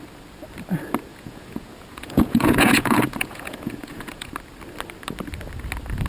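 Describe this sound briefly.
Mountain bike rolling over a trail.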